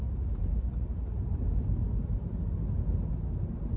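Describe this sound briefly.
Steady low road and engine rumble inside a moving car's cabin.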